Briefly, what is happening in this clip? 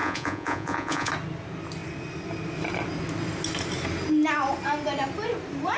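Wire whisk beating egg and sugar in a bowl, its tines clicking quickly and unevenly against the sides.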